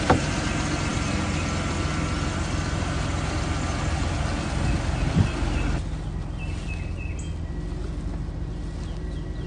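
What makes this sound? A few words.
car engine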